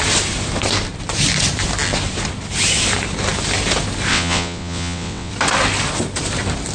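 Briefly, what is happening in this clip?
Rustling and handling of a pop-up toilet tent's nylon fabric as it is worked and folded.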